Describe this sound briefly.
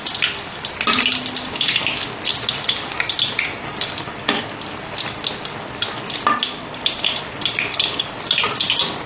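Vegetable batter fritters deep-frying in hot oil in a wok: a steady sizzle full of small crackles and pops.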